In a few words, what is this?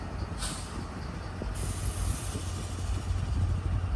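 diesel locomotive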